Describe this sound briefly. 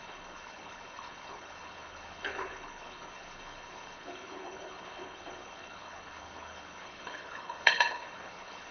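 A steel slotted skimmer clinking and scraping now and then against a frying pan as pieces are turned and lifted out of hot oil, over a faint steady hiss of frying.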